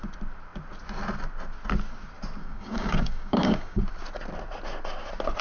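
Cardboard trading-card box being handled on a table: scrapes and knocks as its seal is cut, the box turned over and its lid slid off, the loudest knock about three seconds in.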